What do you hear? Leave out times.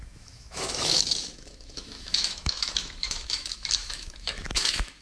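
Plastic fidget spinners being handled and shuffled on a wooden tabletop: scraping and rustling with a few sharp clicks and knocks.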